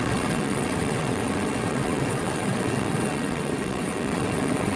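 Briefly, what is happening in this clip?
Helicopter engine and rotor running steadily, heard from inside the cabin.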